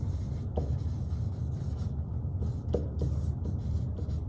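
Dry-erase marker writing on a whiteboard: short scratchy strokes with a few sharper taps, over a steady low room hum.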